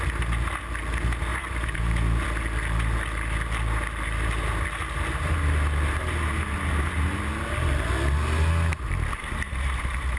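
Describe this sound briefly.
Speedboat outboard motor running at high speed, heard from a camera on the transom, with wind buffeting the microphone and spray rushing past.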